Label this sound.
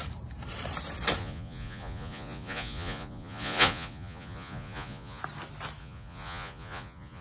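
tool strikes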